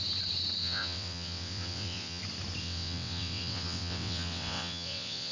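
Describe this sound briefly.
Steady high-pitched chorus of insects, with scattered light rustling of leaves and brush.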